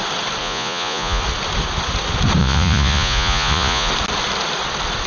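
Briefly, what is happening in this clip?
Small mountain stream running steadily down a rocky cascade.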